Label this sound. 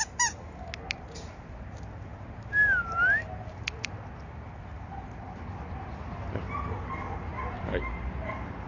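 dog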